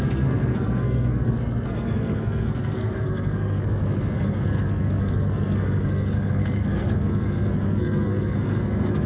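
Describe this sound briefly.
Steady drone of a vehicle's engine and tyres at an even speed, heard from inside the cab, with a few faint light ticks.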